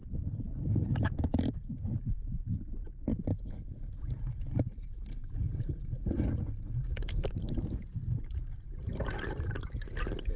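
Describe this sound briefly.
Water gurgling and knocking around a freediver underwater.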